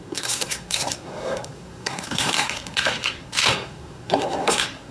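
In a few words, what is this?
aluminium foil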